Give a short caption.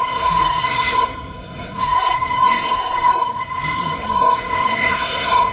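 Freight train of covered hopper cars rolling past, its wheels squealing in several high, steady tones that come and go over the rumble of the cars.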